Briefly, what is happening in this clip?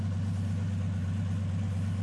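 Turbocharged 5.3 L LS V8 idling steadily, heard from underneath near the exhaust.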